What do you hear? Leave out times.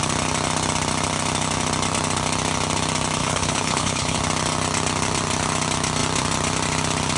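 Pneumatic jackhammer drill running continuously as it bores a soil-nail hole into an earth slope through a long steel drill rod, alongside an engine-driven machine.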